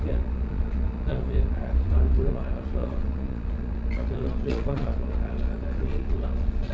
Siping Road, Shanghai - In the restaurant
In the restaurant, Binaural recording, Zoom H6+ Soundman OKM II